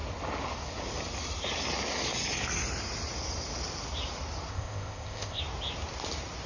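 Mountain bike rolling along a trail: a steady low rumble with hiss. A louder rushing swell comes about two seconds in, and a few sharp clicks near the end.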